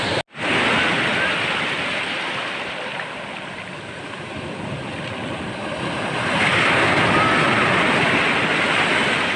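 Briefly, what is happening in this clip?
Sea waves breaking and washing up over a pebble beach.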